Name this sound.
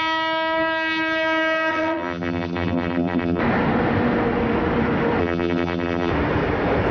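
freight train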